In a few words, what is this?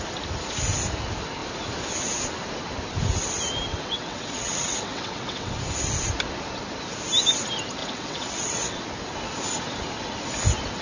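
insect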